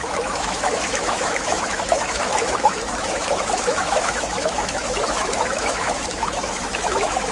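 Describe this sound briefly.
Water trickling and splashing in fish holding tanks, a steady run of small uneven splashes.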